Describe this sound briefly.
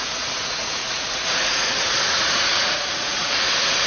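Angle grinder with an abrasive disc grinding the steel blade of a billhook.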